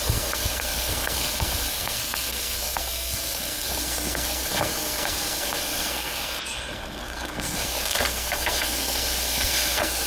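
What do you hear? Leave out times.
Steady hiss of a gas wok burner's flame under a wok, with food sizzling in the wok and occasional sharp clinks of a metal ladle against the wok.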